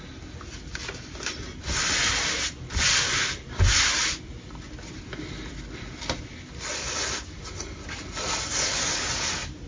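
A hand rubbing an adhesive silkscreen transfer against a microfiber towel in about eight short swishing strokes, 'fuzzing' it to take off some of its tack. A single knock about three and a half seconds in.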